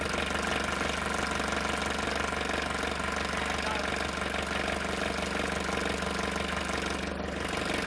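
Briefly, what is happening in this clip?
Small inboard marine engine starting and running with a fast, even beat on a test stand.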